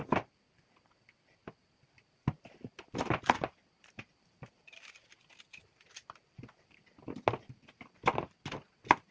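Kitchen knife cutting and de-seeding bell peppers on a plastic cutting board: scattered faint taps and knocks of the blade on the board, with louder clusters of cuts about halfway through and near the end.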